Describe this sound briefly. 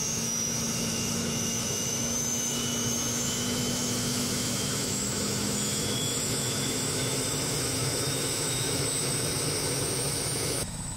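Military transport helicopter's twin turbine engines whining loudly.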